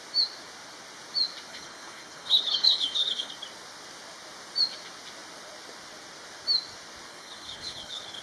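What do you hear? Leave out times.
Male red-flanked bluetail calling.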